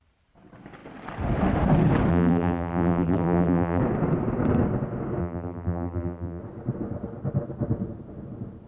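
Thunder: out of near silence a clap starts about half a second in, cracks loudest about one and a half seconds in, then rolls on as a long rumble that slowly fades.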